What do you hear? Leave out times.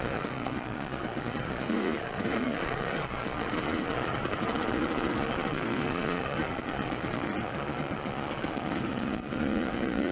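Dirt bike engine running while riding, its pitch rising and falling again and again as the throttle is opened and closed.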